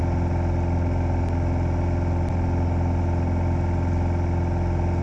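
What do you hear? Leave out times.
Light aircraft's carburetted piston engine running steadily under power in the climb, heard from inside the cockpit.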